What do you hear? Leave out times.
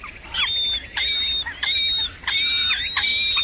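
Songbird nestlings begging in the nest.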